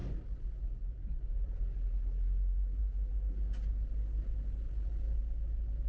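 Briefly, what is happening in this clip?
Steady low rumble of a car driving, heard from inside the cabin, its tyres running through standing floodwater on the road.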